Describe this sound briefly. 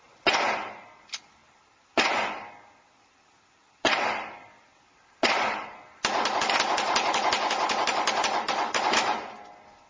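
9mm Beretta Brigadier pistol shots echoing in an indoor range.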